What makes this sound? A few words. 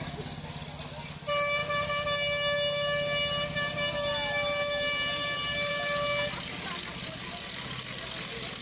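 horn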